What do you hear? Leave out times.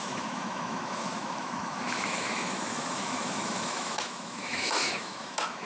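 Axe chopping branches off a felled spruce.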